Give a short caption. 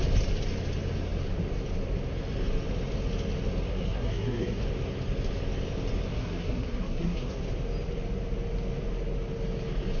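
Steady engine and tyre rumble inside the cabin of a moving road vehicle, with a constant hum.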